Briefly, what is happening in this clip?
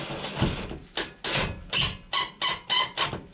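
DeWalt cordless drill driving a screw into a wooden wall panel through a long extension bar. A steady run.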